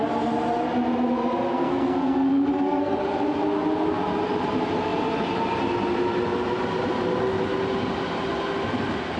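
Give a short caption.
Odakyu 1000-series electric train running past, its traction inverter whining in several tones that glide in pitch over the rumble of wheels on rail.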